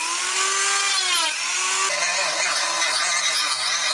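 Small hand-held rotary tool with a thin circular saw blade, its motor whining at a steady high pitch that sags slightly. About two seconds in it turns to a rougher, wavering cutting noise as the blade cuts into the laminate sheet.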